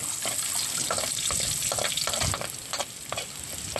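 Chopped garlic sizzling in hot oil in a wok while a metal spoon stirs it, clicking and scraping against the pan about three or four times a second over a steady hiss.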